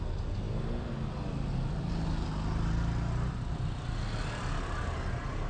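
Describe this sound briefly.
City street traffic: motor vehicles running past, with a steady low rumble.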